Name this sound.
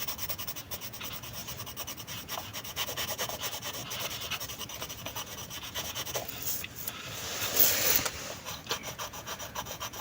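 pencil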